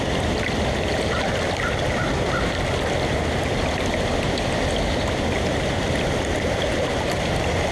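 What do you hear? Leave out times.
Creek water flowing steadily, a constant rushing of the current around the wader's position.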